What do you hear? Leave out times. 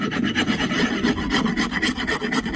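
A hand file scraping a wooden axe handle in quick, repeated back-and-forth strokes.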